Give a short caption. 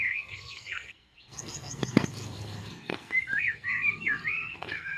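Birds chirping and calling in short warbling, whistled notes.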